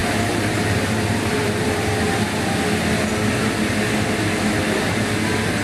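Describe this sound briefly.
Steady drone of an electric fan running: an even rush of moving air over a constant motor hum.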